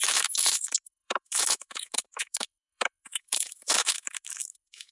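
A clear plastic Ziploc bag crinkling and rustling in irregular bursts as biscuits are put into it.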